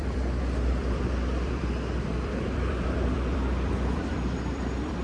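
Steady city street traffic noise: a continuous low rumble of cars and taxis moving along the avenue, mixed with general street hubbub.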